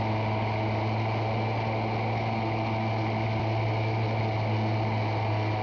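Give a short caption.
Cone screw log splitter running steadily with a machine hum.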